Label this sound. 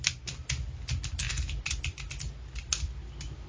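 puzzle cube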